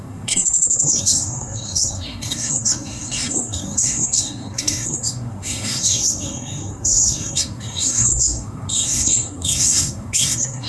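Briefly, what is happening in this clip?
Male blue-crowned hanging parrot (serindit) calling continuously.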